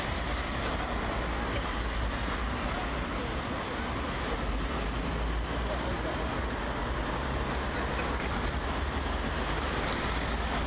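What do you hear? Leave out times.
Cars of a cycling race convoy driving past: engine and tyre noise on the road.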